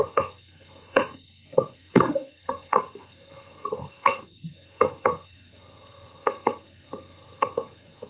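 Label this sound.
clicking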